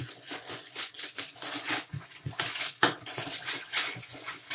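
Cardboard shipping box being handled and its flaps opened: cardboard rustling and scraping with irregular small knocks and clicks, the sharpest about three seconds in.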